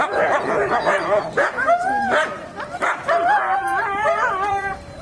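Excited sled dogs in harness yelping, whining and giving wavering howl-like cries, several voices overlapping, as dogs do when eager to run.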